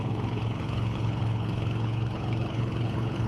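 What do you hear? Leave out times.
Pickup truck engines running hard under load as two trucks pull against each other in a tug of war.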